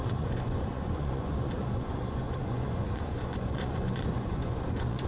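A vehicle driving along a dirt road: a steady low rumble of engine and tyres, with scattered small clicks and rattles.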